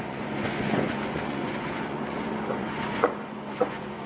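Steady low engine hum under even outdoor background noise, with two short knocks a little past three seconds in.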